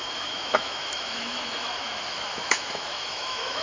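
Two short, sharp clicks about two seconds apart, over steady outdoor background noise with a faint high steady tone.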